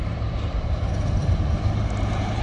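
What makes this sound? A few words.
truck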